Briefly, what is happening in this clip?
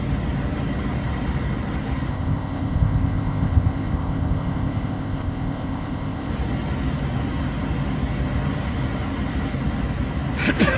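Crane truck's engine running steadily with a low rumble.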